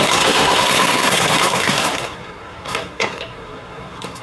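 Domestic sewing machine running for about two seconds as it stitches the elastic, then stopping. Two sharp clicks follow about three seconds in.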